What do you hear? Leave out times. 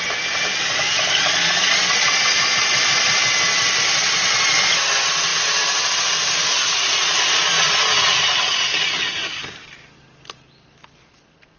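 Corded Makita drill spinning a wire wheel against the sheet-metal frame of an RV hatch opening, its motor whine wavering and gliding in pitch as the load changes.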